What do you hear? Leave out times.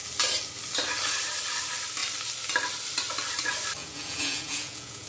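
Chopped onion sizzling steadily as it fries in oil in an aluminium pressure cooker.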